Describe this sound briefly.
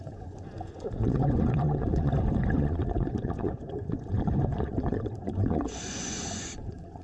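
Scuba diver breathing through a regulator underwater.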